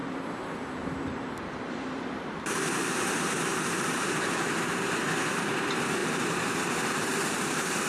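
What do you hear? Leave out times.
NJ Transit commuter train's steel wheels squealing on a curve as it rolls in: several steady high-pitched squeal tones over a low rumble.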